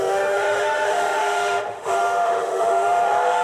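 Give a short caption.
Victorian Railways steam locomotive's multi-note chime whistle sounding a long series of blasts.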